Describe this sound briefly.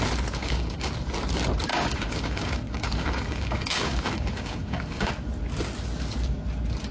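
Plastic bag crinkling and crackling as it is peeled off a clear plastic mini-hoop backboard, in scattered sharp crackles.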